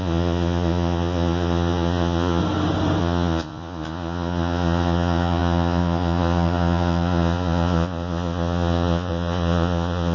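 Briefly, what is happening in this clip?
Drawn-arc stud welding of shear studs through steel deck.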